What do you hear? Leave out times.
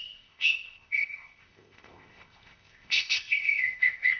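Cucak ijo (green leafbird) singing: loud phrases of rapid, repeated whistled notes that sweep down and up in pitch.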